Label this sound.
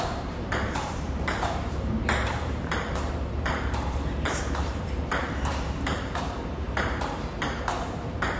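table tennis ball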